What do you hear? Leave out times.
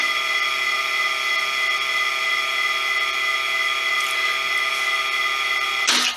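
Small three-phase induction motor running on single-phase supply through a star-delta starter, with a steady electrical hum and whine.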